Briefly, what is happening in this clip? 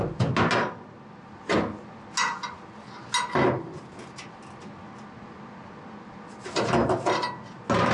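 Cordless drill boring a hole through a steel battery-tray bracket into the car's floor pan.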